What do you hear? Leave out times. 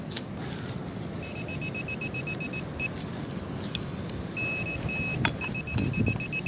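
Metal detector beeping over a buried metal target: a steady high tone in several short bursts, some broken into rapid pulses, with wind noise on the microphone underneath.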